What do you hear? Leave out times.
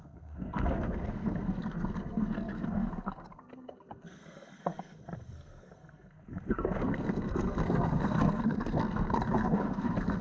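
Scuba diver breathing through a regulator underwater.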